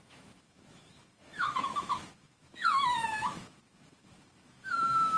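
Yorkshire terrier puppy whining in its crate, three high cries: a short wavering one, one that falls in pitch, and a longer, nearly even whine near the end. It is the crying of a confined puppy wanting out.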